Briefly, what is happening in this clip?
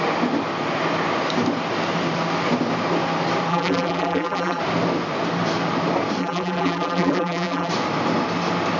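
JR West 223 series electric train running between stations, heard from the driver's cab: a steady rumble of wheels on rail.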